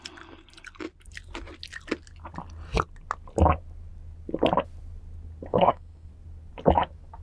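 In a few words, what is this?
drinking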